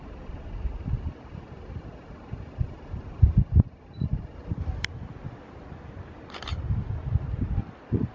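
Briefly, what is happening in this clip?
Camera handling noise as the shot is zoomed in: uneven low rumbling thumps of wind and handling on the microphone, with a few sharp clicks.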